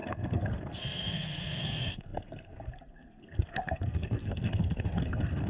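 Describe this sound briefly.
Scuba diver breathing through a regulator underwater.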